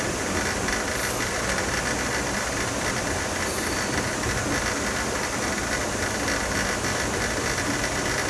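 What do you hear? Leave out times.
Steady rumble and hiss of an Amtrak passenger train running at speed, heard from inside the car as its wheels roll along the rails.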